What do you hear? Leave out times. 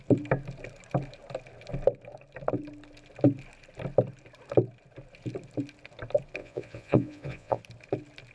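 Underwater sound heard through a camera's waterproof housing.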